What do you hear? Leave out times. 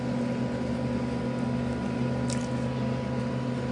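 Steady electrical hum of a running appliance.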